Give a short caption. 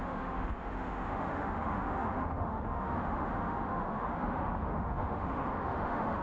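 A car driving, with steady road and tyre noise.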